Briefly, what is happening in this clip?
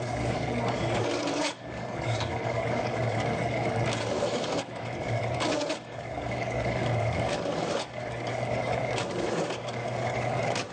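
Benchtop drill press running and drilling holes through a steel knife handle: a steady motor hum with cutting noise that rises and falls with the feed, stopping briefly several times.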